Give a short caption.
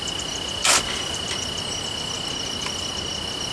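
Steady high-pitched insect chirring with a hiss above it.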